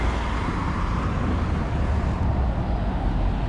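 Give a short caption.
Road traffic on a city street.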